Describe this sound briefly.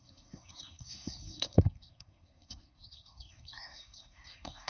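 Small birds chirping in quick falling notes.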